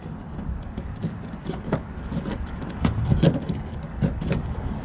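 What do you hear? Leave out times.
Irregular light metallic clicks, clinks and scrapes as a loosened, rusty fuel pump lock ring is worked off the top of the fuel pump module by hand.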